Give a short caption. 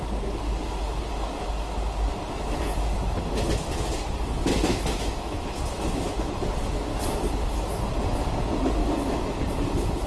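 Indian Railways ICF passenger coach running on the track, its wheels clacking over the rail joints above a steady rumble, heard from the coach's open doorway.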